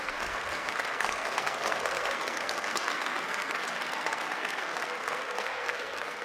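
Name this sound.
applause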